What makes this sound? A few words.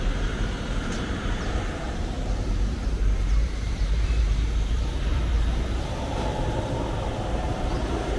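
outdoor ambience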